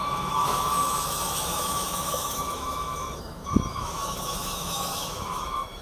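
Radio-controlled model wheel loader's electric motors and hydraulics whining, the pitch wavering as it drives and works its bucket on gravel. A single thump about three and a half seconds in.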